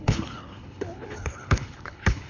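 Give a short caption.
Basketball bouncing on a concrete slab, dribbled by a seated player.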